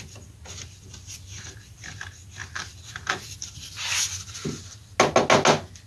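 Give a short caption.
Hand-tool work on a clamped wooden door-frame corner: faint scraping and clicking.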